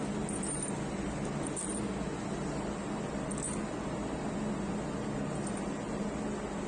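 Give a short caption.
Steady machinery drone with a strong low hum, running at an even level, with a few faint light metallic clicks from fuel-pump parts being handled and fitted by hand.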